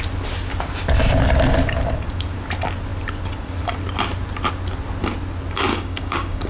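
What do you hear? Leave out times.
A person chewing and crunching food close to the microphone.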